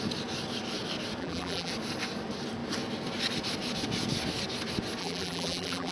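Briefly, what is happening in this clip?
Scouring sponge's green abrasive side scrubbed rapidly back and forth over a brass door lever and its backplate, a continuous scratchy rubbing.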